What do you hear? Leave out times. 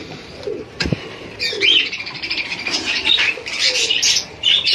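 A flock of budgerigars chirping in quick, busy bursts.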